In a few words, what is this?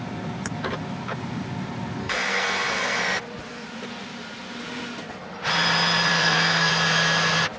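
cordless drill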